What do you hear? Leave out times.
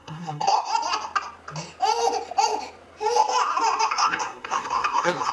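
A baby laughing hard, in three runs of repeated laughs with short pauses between them.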